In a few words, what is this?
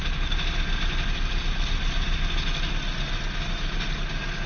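ultralight aircraft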